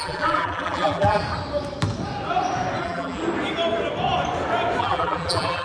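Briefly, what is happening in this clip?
Basketball bounces and indistinct voices echoing in a large gymnasium.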